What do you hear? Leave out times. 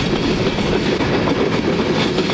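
Freight cars rolling past close by: a steady rumble of steel wheels on the rails, with occasional clicks as the wheels pass over rail joints.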